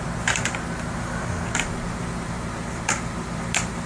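Postcards being handled and shifted on a pile, giving four short, sharp clicks and taps over a low steady hum.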